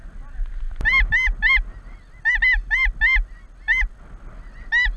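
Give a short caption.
A flock of snow geese honking: a steady chorus of many distant overlapping calls.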